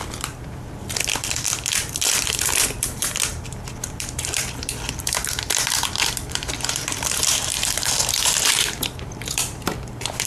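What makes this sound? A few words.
snack wrapper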